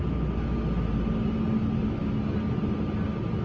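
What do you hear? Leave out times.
Airliner cabin noise in flight: the steady sound of the jet engines and rushing air.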